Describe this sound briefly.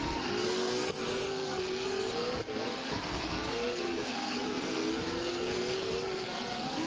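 Two drift cars running in tandem, one of them a 5.3-litre LS V8. The engines rev up and fall back over and over, over the rushing noise of sliding tyres.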